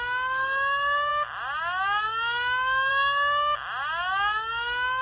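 Simplex TrueAlert fire alarm speaker strobe sounding its evacuation tone: a rising whoop that climbs quickly and levels off, repeated about every two and a half seconds.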